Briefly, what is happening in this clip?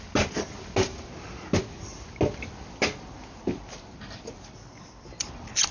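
Footsteps going down concrete steps and onto a concrete walk.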